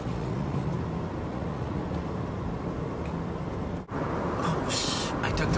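Steady low road and engine rumble inside a moving van's cabin, with a brief higher hiss about five seconds in. The sound drops out for a moment near the start and again about four seconds in.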